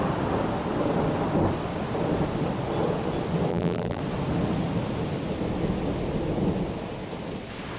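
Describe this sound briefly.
Thunderstorm.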